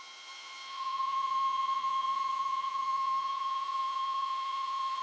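Darjeeling Himalayan Railway B-class steam locomotive No. 806 blowing its steam whistle: one long steady note that swells louder about a second in, over the hiss of escaping steam.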